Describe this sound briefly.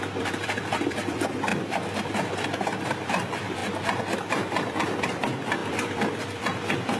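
Electric vegetable dicing machine running with a steady hum, its blades chopping peeled potatoes into cubes with a dense, rapid clatter.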